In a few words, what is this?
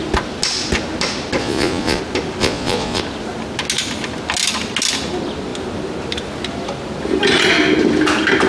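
ratchet wrench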